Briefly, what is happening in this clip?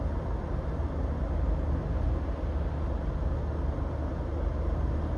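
A car driving on city streets: steady low engine and road-noise rumble.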